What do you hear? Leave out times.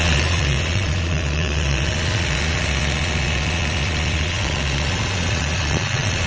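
The diesel engine of a refrigerated trailer's fridge unit running steadily at an even speed, heard with the unit's engine-bay panels open.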